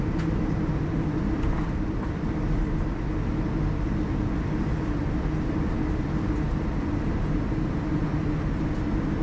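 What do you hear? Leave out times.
Steady cabin noise of a Boeing 787-10 taxiing, heard from inside the cabin: its Rolls-Royce Trent 1000 engines humming at low power, with the rumble of the rolling airframe and a few faint clicks.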